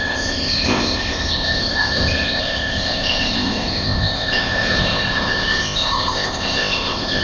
C. Ignacio Rayón, Obregon, León, Gto., Mexico - Tortillería “El Globo” grabada desde la cuadra de enfrente y una Combi pasando al final.
Tortilleria "El Globo" was recorded from the block in front and a Combi passed by at the end of the recording.
I made this recording on june 5th, 2022, at 8:14 p.m.
I used a Tascam DR-05X with its built-in microphones and a Tascam WS-11 windshield.
Original Recording:
Type: Stereo
Esta grabación la hice el 5 de junio de 2022 a las 8:14 horas.